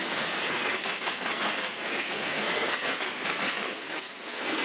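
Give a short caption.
Freight train of tank cars and covered hoppers passing close by: a loud, steady rolling rumble of steel wheels on the rails, with clickety-clack from the wheels crossing rail joints.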